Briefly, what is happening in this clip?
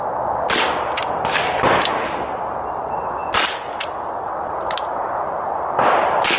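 Suppressed M1895 Nagant revolver firing subsonic 7.62×38mmR rounds into dirt.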